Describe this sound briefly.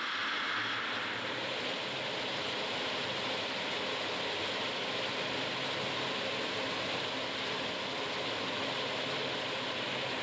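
Cook 50 HP steel centrifugal exhaust blower running.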